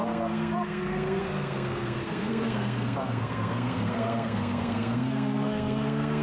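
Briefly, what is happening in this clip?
Several autograss race cars, a saloon and open-wheeled specials, racing round a dirt track, their engine notes rising and falling and overlapping as they rev through the laps.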